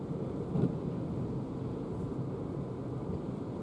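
Steady tyre and wind rumble inside the cabin of a Renault ZOE electric car cruising at about 80 km/h, with no engine note.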